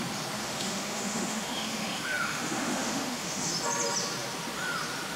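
Forest ambience with scattered short, high bird chirps and whistled notes from small birds, and a brief lower, buzzier call about three and a half seconds in.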